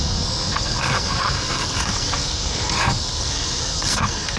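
Scrub brush scraping rust and muck off a rusty pipe stuck to a magnet-fishing magnet, in several short separate strokes, over a steady high insect drone.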